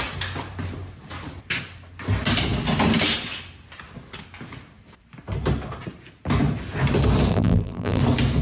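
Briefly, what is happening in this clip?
Metal pipe clamps clanking and rattling as they are lifted off the top of an aluminum dog box, with knocks and scrapes against the box.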